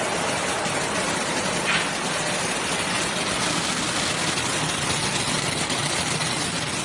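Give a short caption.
Coffee cherry color sorting machine running with cherries streaming through it: a steady mechanical noise.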